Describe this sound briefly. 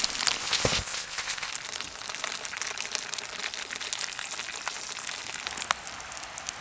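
Food sizzling and crackling as it cooks over a campfire: a steady hiss full of small pops, easing off slightly.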